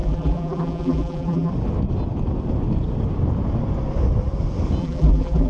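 Wind rushing over the microphone of a paraglider pilot's on-board camera in flight: a steady, loud, low rumble of airflow.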